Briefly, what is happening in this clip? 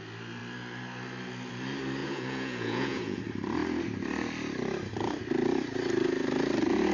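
A 250 cc single-cylinder dual-sport motorcycle engine revving unevenly under load on rough trail, its pitch rising and falling with the throttle.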